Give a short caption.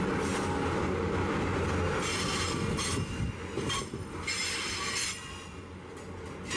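Loaded iron-ore gondola wagons rolling past close by, their steel wheels rumbling on the rails and squealing high-pitched on and off.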